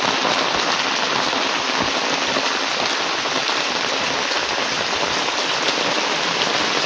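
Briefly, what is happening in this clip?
Heavy rain falling steadily onto a flooded street and lane, a dense hiss of drops hitting standing water.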